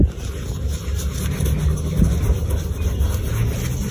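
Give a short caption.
Gloved hands rubbing over the smooth leather of a handbag, a steady soft rubbing.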